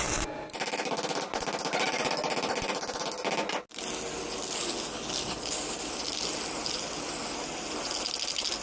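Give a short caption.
Metal fabrication work: several short bursts of harsh, crackling noise.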